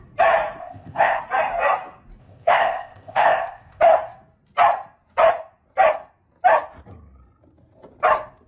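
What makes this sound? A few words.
dog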